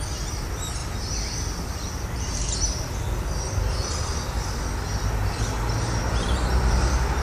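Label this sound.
bird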